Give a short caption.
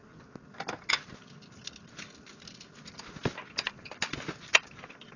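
Scattered metallic clicks and clinks of hand tools and parts as an alternator is fitted to a small-block V8 on an engine stand.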